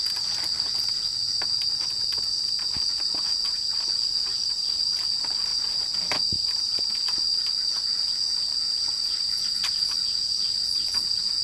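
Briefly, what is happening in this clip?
Insects chirring in a steady, unbroken high-pitched drone.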